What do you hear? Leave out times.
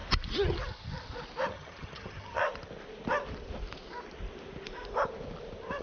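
Dog barking.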